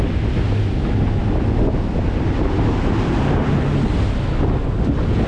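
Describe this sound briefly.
Surf breaking and foaming around the bow of a small fiberglass fishing boat as it is taken out through the waves, with heavy wind buffeting the microphone. Loud and steady throughout.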